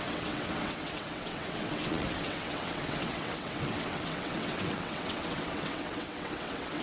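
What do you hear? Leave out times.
Heavy rain pouring down steadily.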